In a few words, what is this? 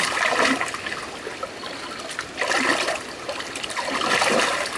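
water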